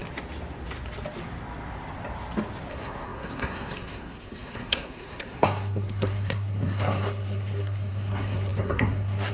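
Scattered small clicks and taps of hand work on a car's rear brake. A screwdriver fastens the electric parking brake actuator back onto the caliper, and after that the brake parts are handled by hand. A low steady hum runs underneath from about halfway.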